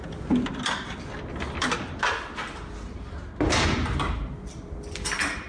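Metal clicks and clanks from a cargo net's fittings on its stainless steel cable being handled, with a louder scraping rattle of about half a second near three and a half seconds in.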